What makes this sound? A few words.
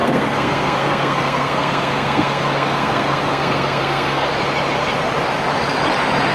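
traffic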